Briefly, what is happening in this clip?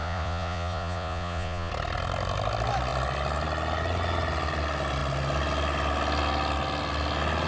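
Tractor diesel engine labouring under heavy load as it pulls an overloaded trolley, its speed rising and falling.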